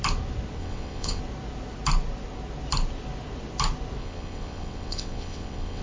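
Computer mouse clicking, about six single clicks spread unevenly over several seconds against near-silent room tone.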